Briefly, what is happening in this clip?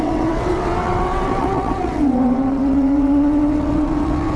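Benelli 600i inline-four sportbike engine under way.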